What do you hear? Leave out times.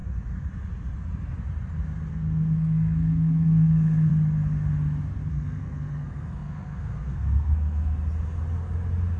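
Road and engine rumble inside a moving car's cabin at highway speed, swelling louder a few times.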